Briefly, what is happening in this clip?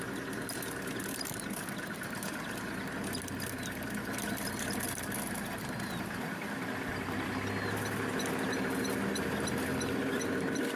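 Vehicle engine idling steadily, a low hum that swells and eases a little.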